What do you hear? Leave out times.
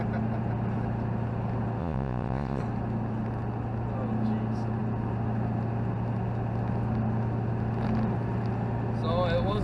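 Steady low drone of a Duramax LB7 6.6-litre V8 turbodiesel pickup cruising at highway speed, heard from inside the cab as engine and road noise together.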